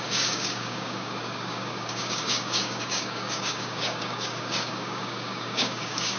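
A cat scratching and digging in litter in a plastic litter box: irregular short scraping strokes, some in quick runs, over a steady low hum.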